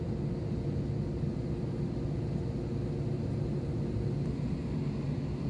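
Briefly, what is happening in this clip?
Steady engine hum and rumble of an airliner heard from inside the cabin as it taxis.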